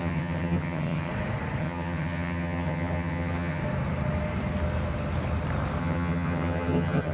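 Steady low rumble of road traffic, growing slightly louder near the end.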